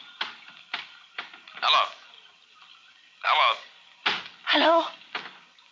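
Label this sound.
knocks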